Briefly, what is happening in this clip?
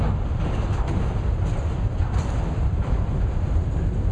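Freight train of auto rack cars rolling past, steel wheels clattering on the rails.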